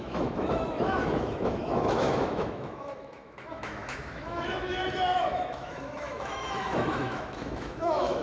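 A wrestler's body hitting the ring mat with a loud thud about two seconds in, over spectators shouting; a couple of lighter knocks follow later.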